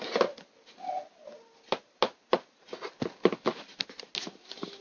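Light, irregular taps and clicks of plastic My Little Pony figures being hopped across a tabletop by hand.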